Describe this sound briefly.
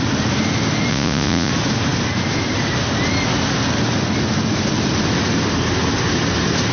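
Train of a small family roller coaster running on its steel track, heard from aboard: a steady low rumble of the wheels.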